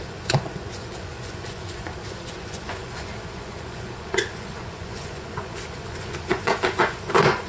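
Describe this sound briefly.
Scattered small clicks, taps and scrapes of metal telephone parts and a screwdriver being handled while a vintage crank telephone is dismantled.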